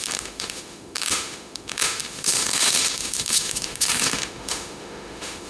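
Wrapper of a trading sticker-card pack crinkling and tearing as it is ripped open by hand, in a run of sharp crackles that thins out over the last second or so.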